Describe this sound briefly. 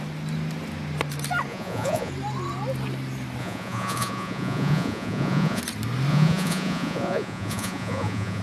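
Nissan Patrol 4x4's engine working under load as it crawls up a rutted rocky track.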